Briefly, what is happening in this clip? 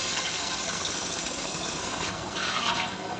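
Homemade engine-driven circular sawmill ripping a mahogany log, the blade cutting through the wood over the steady running of its engine.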